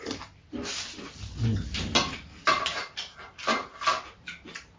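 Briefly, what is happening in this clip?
Two people eating fried chicken off aluminium foil on a metal tray: chewing and lip-smacking, crinkling foil and a spoon clinking on the tray, heard as a string of short, irregular clicks and rustles.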